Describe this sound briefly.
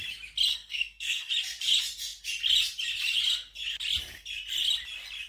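Budgerigar warbling.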